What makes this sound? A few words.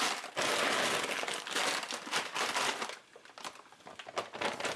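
plastic bag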